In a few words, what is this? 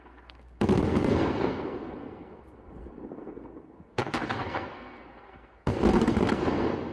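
fireworks cake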